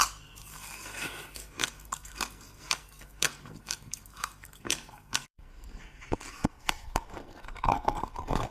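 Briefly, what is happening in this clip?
Ice frozen with basil seeds bitten and crunched close to the microphone, in sharp, separate bites.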